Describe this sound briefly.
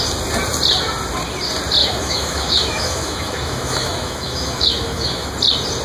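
A bird calling outdoors.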